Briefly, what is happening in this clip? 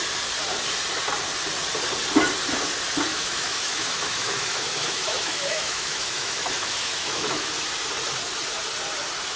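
Steam hissing steadily from the 0-4-0T tank locomotive Jeddo Coal #85, with a few brief sharper sounds over it.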